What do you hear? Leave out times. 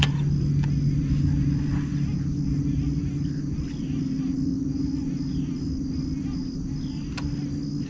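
Insects buzzing steadily, a high, evenly pulsing drone, over a low steady hum, with a few faint clicks.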